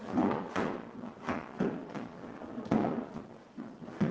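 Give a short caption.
Plastic front bumper cover of a 2003 Honda Odyssey knocking and clunking as it is pushed and worked into place on the van, about eight sharp hollow knocks at irregular intervals.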